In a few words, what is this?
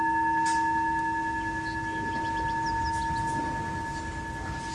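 singing bowl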